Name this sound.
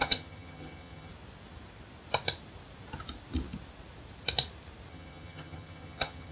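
computer mouse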